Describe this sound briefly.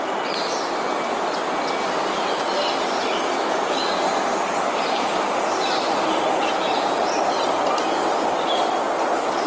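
Outdoor ambience: a steady background hum, with many short high chirps from small birds scattered through it and a steady high insect drone.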